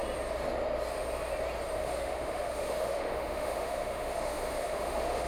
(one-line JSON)
{"title": "Zhongzheng Dist., Taipei City - Xiaonanmen Line (Taipei Metro)", "date": "2013-10-19 16:38:00", "description": "from Chiang Kai-shek Memorial Hall Station to Ximen Station, Binaural recordings, Sony PCM D50 + Soundman OKM II", "latitude": "25.04", "longitude": "121.51", "altitude": "17", "timezone": "Asia/Taipei"}